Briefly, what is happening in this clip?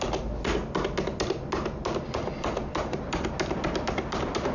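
Continuous fast typing on a full-size Thinkway Tochef mechanical keyboard with silent red switches: a dense stream of muted key clicks, struck fairly firmly and bouncily.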